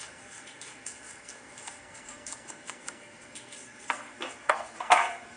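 A wire brush scrubbing metal plumbing parts clean for soldering. Light ticks and scrapes give way, in the last few seconds, to a run of louder, quick scratchy strokes.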